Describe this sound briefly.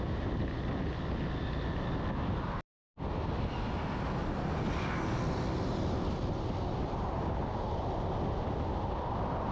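Steady rush of wind on the microphone mixed with the road and traffic noise of a vehicle driving through city traffic.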